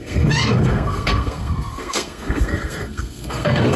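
Electric oven door being pulled open, quietly, with a few short high squeaks about half a second in and a light click about two seconds in.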